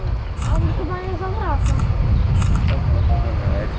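People's voices talking over a steady low rumble, with a few short, sharp high ticks.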